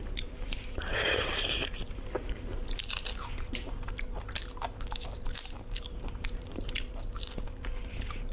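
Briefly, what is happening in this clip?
Close-up eating sounds: whole shrimp being peeled by hand, the shells cracking and snapping in many sharp little clicks.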